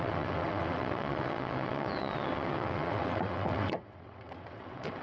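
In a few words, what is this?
background noise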